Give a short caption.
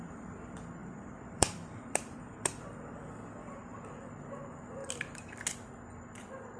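Raw eggs being cracked on the rim of a ceramic bowl: a series of sharp taps, several in quick groups, as the shells break.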